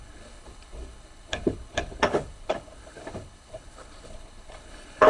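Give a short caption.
Hammer blows on a flat steel bar, bending over a tab on a steel door-frame section.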